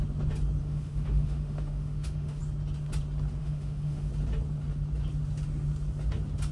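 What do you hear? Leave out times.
Cabin sound of a driverless electric self-driving bus on the move: a low road rumble under a steady hum, with scattered clicks and knocks.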